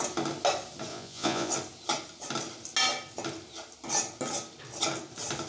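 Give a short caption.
Slotted metal spatula scraping and knocking against an aluminium kadai while stirring a dry ground coconut-and-spice mixture.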